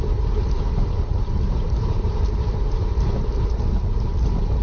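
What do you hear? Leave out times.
Wind rushing over a bicycle racer's GoPro microphone at race speed: a loud, steady, deep rumble with a faint hum above it.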